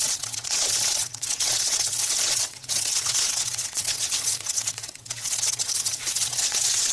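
Clear plastic packaging bag crinkling and rustling continuously as it is pulled open and handled around the rolled canvas inside.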